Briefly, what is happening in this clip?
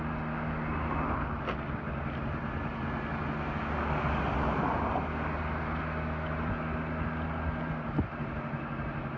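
Moped engine running steadily while riding, with road and wind noise.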